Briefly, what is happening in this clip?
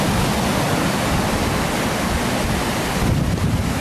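Lake Superior waves breaking and washing over a rocky shoreline, continuous surf with strong wind buffeting the microphone.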